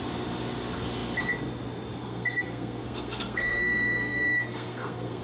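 Microwave oven beeping: two short beeps, then one long beep about a second long, over a steady low hum.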